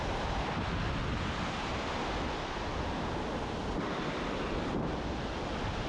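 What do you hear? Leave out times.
Ocean surf breaking and washing up over a sandy beach, with wind buffeting the microphone.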